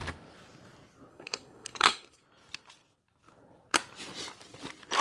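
Socket, extension and cordless impact wrench being handled: a few separate sharp clicks and metal knocks, about two seconds in, again at four seconds and near the end, as the socket is fitted up for the wheel's lug nuts. The wrench's motor is not running.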